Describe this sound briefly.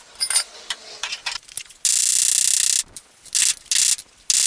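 Socket ratchet clicking as a rusty bolt under the car is undone.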